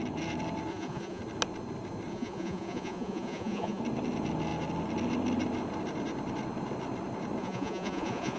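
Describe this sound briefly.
Vehicle in motion: steady engine and road rumble overlaid with fine, rapid clicking.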